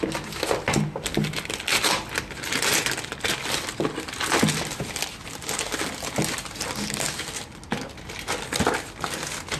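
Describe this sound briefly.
A plastic courier satchel being torn open and crumpled by hand: irregular crinkling and ripping of the plastic.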